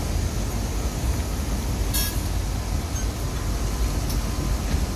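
Outdoor traffic noise as driving-school sedans drive past, over a steady low rumble. A short high click about two seconds in.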